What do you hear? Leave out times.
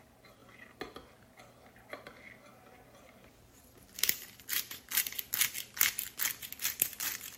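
A metal spoon clinking and scraping now and then against a ceramic bowl while stirring a thin tomato sauce.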